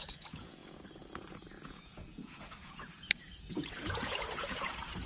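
Low handling noise and water against an aluminium boat hull, with one sharp click about three and a half seconds in and a louder stretch of rustling and water noise after it.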